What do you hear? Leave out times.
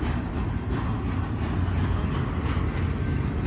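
BNSF double-stack intermodal well cars rolling past close by: a steady, loud rumble and clatter of steel wheels on rail.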